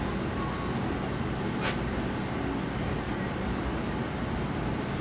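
Steady low room hiss with no clear working sound, broken only by one brief, faint click about one and a half seconds in.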